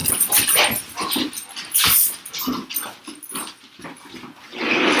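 A pet dog making short, irregular vocal sounds, with a longer, louder stretch near the end.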